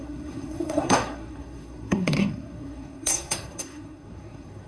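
Steel tongs knocking and clinking against stainless steel pots while spinach is transferred into a bowl of ice water: two duller knocks, then three sharp ringing clinks close together shortly after the middle.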